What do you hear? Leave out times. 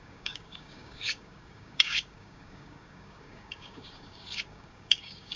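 Metal spoon scraping margarine off against the wires of a steel whisk in a bowl: a series of short, separate scrapes and clicks.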